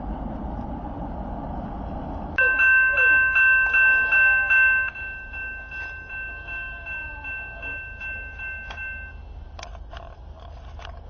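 Railroad crossing bell ringing, about three strikes a second, loud at first, then dropping suddenly and ringing on faintly for a few seconds, with a few clicks near the end.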